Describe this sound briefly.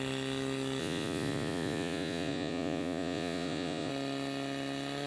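Portable fire-fighting pump's engine revved hard to full throttle, pumping water into the attack hoses.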